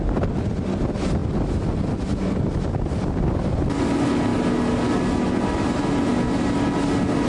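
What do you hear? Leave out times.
Outboard motor boat engines running at speed, their steady drone mixed with wind buffeting the microphone and rushing water.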